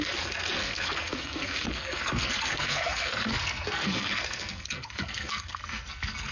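Water trickling and dribbling out of an upended freon cylinder used as a fish trap as it is tipped over a plastic crate, with a few knocks as the cylinder is handled.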